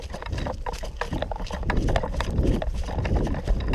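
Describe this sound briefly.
Running footsteps crashing through undergrowth.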